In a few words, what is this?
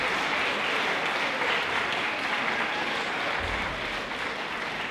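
audience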